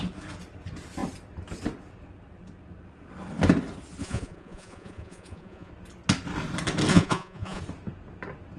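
A cardboard box being cut open: a knife slicing its packing tape, then the box turned and its flaps pulled open, with scrapes, rustles and a thump about three and a half seconds in.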